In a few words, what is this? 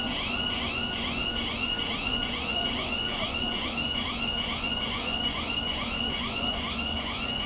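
warning alarm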